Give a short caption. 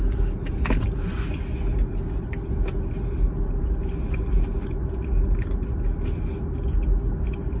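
Close-miked chewing of a fried fish fillet, with scattered small crunches and clicks over a steady low hum inside the car.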